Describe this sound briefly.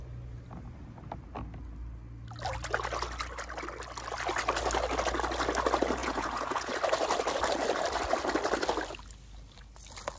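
A few light clicks of a toy being handled.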